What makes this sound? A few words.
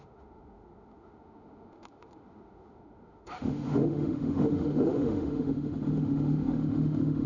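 motorcycle engine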